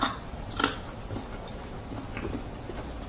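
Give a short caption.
Close-up eating sounds.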